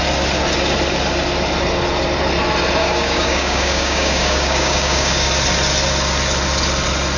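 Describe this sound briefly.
Caterpillar 289D compact track loader's diesel engine running steadily at working speed. Its auxiliary hydraulics drive a Power Box Rake, whose rotor is churning and throwing dirt and gravel as the loader tracks along.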